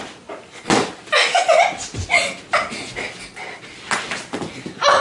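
Children's rough play-fighting with toy swords: a few sharp slaps and smacks of hits, with kids' voices and laughter between them.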